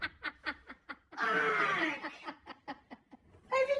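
A man laughing hard in runs of short rapid bursts, with a longer strained stretch of laughter in between and a brief lull before he starts talking near the end.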